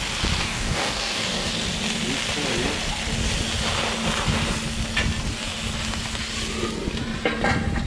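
Sausages sizzling on a small portable kettle grill, a steady hiss, with wind buffeting the microphone. Near the end the grill's stainless lid clinks as it is handled.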